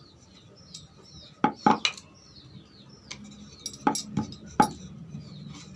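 Wooden rolling pin knocking and clacking against a round wooden board while dough is rolled out, with a cluster of sharp knocks about two seconds in and another around four to five seconds. A bird chirps in quick, repeated high calls throughout.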